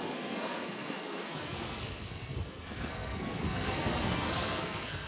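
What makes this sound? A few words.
ocean waves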